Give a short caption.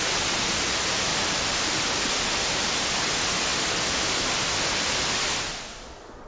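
Steady, even rushing noise of a waterfall in a gorge, with no gusts or changes.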